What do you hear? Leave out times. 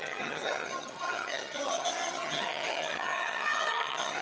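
Several voices shouting and calling out at once in a large echoing sports hall, as coaches and spectators do beside a wrestling mat.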